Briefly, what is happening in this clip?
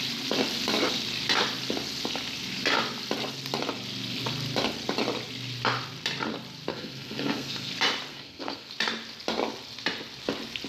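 Garlic and onion sizzling in hot oil in a wok while a metal ladle stirs them, scraping and clacking against the pan in quick, irregular strokes.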